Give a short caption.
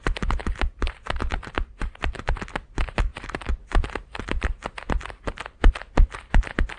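Leather gloves rubbed and flexed close to a binaural microphone: a dense, irregular run of creaks and crackles.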